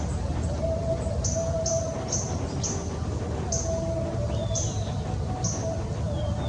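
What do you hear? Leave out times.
Wild birds calling.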